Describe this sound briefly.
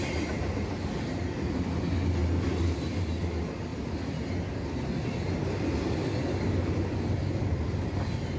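Double-stack intermodal well cars rolling past close by: a steady rumble of steel wheels on rail that swells and eases, with clacking over the rail joints and a thin wheel squeal now and then.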